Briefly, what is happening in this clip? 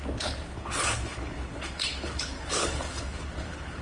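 Close-miked crunchy chewing: a crisp piece of vegetable bitten and chewed.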